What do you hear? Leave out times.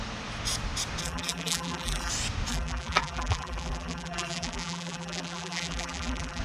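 Hand file scraping paint out of a steel pin hole in a front-end loader arm.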